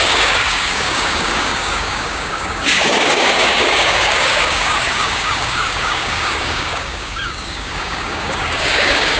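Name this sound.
waves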